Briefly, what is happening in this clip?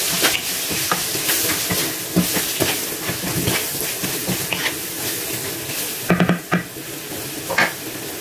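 Chicken pieces in curry powder sizzling as they fry in a nonstick wok. Through the sizzle come repeated clicks and scrapes of the food being stirred against the pan.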